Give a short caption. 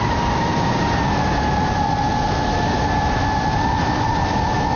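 FPV quadcopter's motors and propellers whining.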